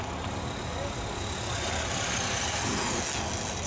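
RC helicopter descending in autorotation with its motor cut: the main rotor blades swish, growing louder as it comes down, with a high whine falling in pitch as head speed bleeds off. A short burst about three seconds in comes as it flares and sets down, with wind rumbling on the microphone underneath.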